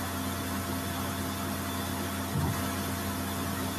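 Steady low electrical hum with faint hiss: room tone. One soft, low thud about two and a half seconds in.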